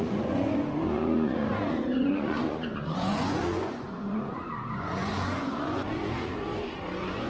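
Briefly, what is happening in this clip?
A car doing a smoky burnout, its tyres squealing while the engine revs up and falls back over and over.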